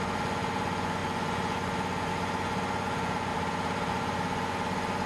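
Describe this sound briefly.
Walter GK 880 electric piston air compressor running steadily, an even mechanical drone with a fast regular pulse as it pumps up its 500-litre receiver tank.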